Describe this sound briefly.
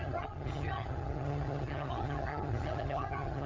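Old Ford E350 shuttle bus under way, heard from inside the cab.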